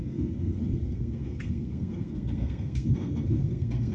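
KA Kutojaya Utara passenger train running on the rails: a steady low rumble from the carriage, with a few faint clicks.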